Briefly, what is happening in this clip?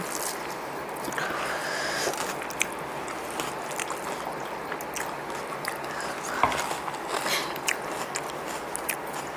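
Two people eating chicken biryani with their hands off banana leaves: chewing, with scattered small clicks and smacks over a steady low hiss.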